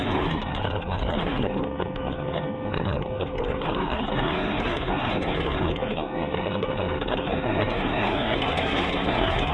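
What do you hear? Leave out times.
Heavy wind rushing over the microphone mixed with the roar of a Bolliger & Mabillard floorless steel roller coaster train running along its track at speed.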